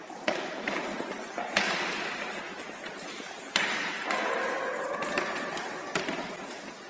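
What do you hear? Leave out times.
Wooden sticks knocking rubber balls along a wooden gym floor: irregular knocks and thuds, a few sharper than the rest, echoing in a large hall.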